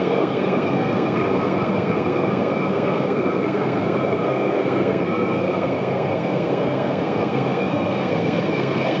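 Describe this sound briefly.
Turbofan engines of an Embraer E-Jet airliner running at taxi power.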